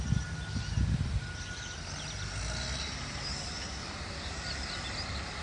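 Wind rumbling on the phone's microphone outdoors, with two louder gusts in the first second and a half, and faint bird chirps high above it.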